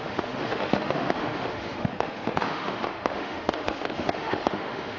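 Many fireworks and firecrackers going off at once: constant crackling with sharp bangs several times a second.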